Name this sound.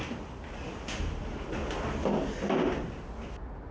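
newspaper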